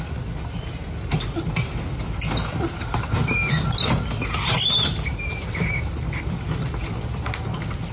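Rats squeaking and scrabbling on a wire-mesh cage: scattered claw taps and clicks with a few short high squeaks, the loudest about halfway through.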